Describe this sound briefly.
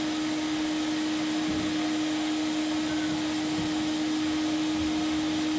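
Canister vacuum cleaner running steadily, its motor holding one even pitch over a rushing hiss.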